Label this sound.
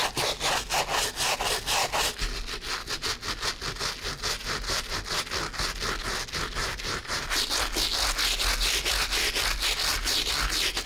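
shoe brush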